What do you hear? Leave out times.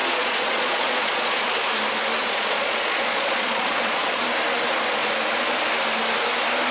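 Pro stock pulling tractor's turbocharged diesel engine running flat out under load on a pull.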